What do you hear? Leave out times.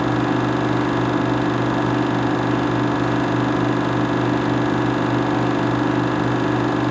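Loud, steady mechanical hum and buzz that does not change at all.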